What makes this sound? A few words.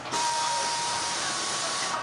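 bus air system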